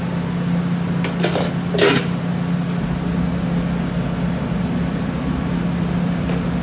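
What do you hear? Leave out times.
Steady low hum of kitchen machinery, with several short knocks and clatters scattered through it.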